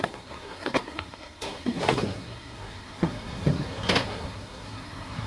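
Several separate clicks and light knocks, irregularly spaced, like tools or parts being handled, over a faint steady low hum.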